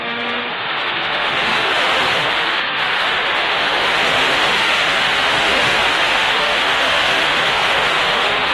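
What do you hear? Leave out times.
Propeller aircraft in flight heard close to the propeller: a loud, steady rush of motor, propeller and wind noise.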